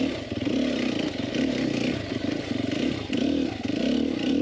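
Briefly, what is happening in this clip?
2021 Sherco 300 SEF Factory's 300 cc four-stroke single-cylinder dirt-bike engine under repeated on-off throttle at trail speed, its pitch rising and falling again and again.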